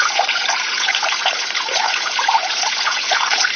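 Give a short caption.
Water trickling steadily, with small drips and splashes.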